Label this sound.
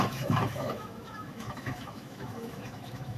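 ladle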